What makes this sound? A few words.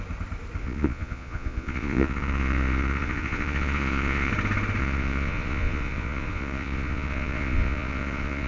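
motorcycle engine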